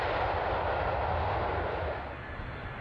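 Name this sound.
jet airliner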